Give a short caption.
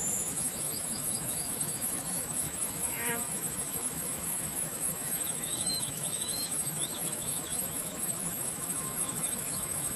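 Steady high-pitched insect chorus with a fine, fast pulse.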